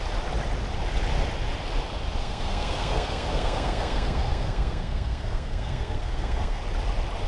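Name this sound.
ocean waves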